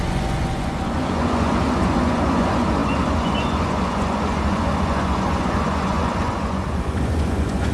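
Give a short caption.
Steady low hum of idling emergency-vehicle engines.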